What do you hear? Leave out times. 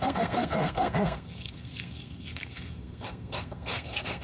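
A cotton-wool swab held in tweezers scrubbing along the rubber sole edge and stitched seam of a white leather sneaker.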